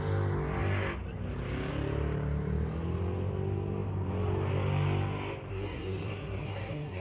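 Pickup truck engines held at high revs during burnouts and donuts, with the hiss of spinning, smoking tyres. The sound changes abruptly about a second in, as one truck's run gives way to another's.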